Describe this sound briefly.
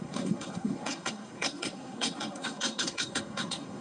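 Electrode of a homemade salt-water welder striking steel angle iron.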